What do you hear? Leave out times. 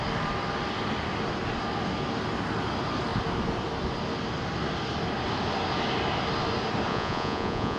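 Jet engines of an Airbus A321neo airliner running during landing and runway roll-out.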